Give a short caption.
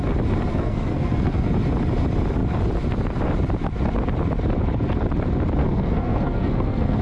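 Steady wind noise buffeting the microphone of a camera moving with a bicycle at speed.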